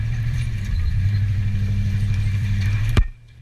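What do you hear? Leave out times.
Ford F-150 pickup's engine running steadily, heard from inside the cab as the truck climbs a dirt trail.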